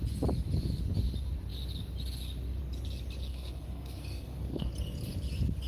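Insects chirping in repeated short pulses over a steady low rumble, with a few soft knocks.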